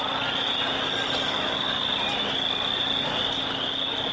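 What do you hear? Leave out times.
Crickets chirping steadily in the night air, over a faint steady low hum.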